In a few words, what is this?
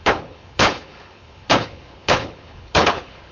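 sledgehammer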